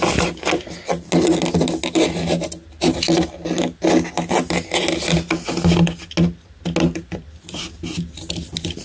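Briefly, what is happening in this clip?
Plastic parts of a Transformers Studio Series Skipjack action figure being handled and fitted together: irregular clicks, scrapes and rubbing, with a few short pauses.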